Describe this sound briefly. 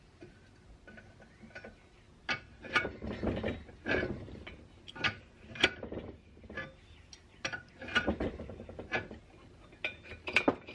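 Clinks, knocks and scrapes of an antique brass blowlamp's metal parts being handled and its valve spindle fitted.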